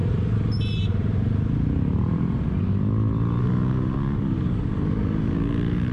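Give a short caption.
Motorcycle engine running under way, its pitch rising and falling as the rider accelerates and eases off.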